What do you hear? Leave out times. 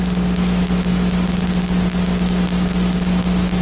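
Steady hiss with a constant electrical hum and no other sound: the noise floor of a transferred silent home movie that has no soundtrack of its own.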